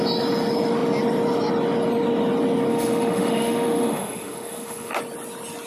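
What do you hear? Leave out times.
Steel hand tools clinking against gearbox parts over a faint steady hum.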